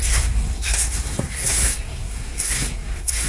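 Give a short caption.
Carbon sections of a telescopic fishing pole sliding against each other as the pole is collapsed by hand.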